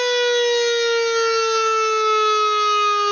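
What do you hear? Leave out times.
Federal Signal C5 electromechanical siren winding down.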